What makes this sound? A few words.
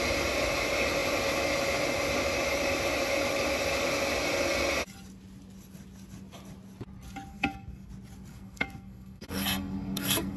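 machine, file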